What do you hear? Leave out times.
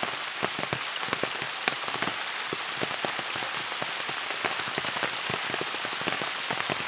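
Steady rain falling, a dense run of small drop hits over an even hiss.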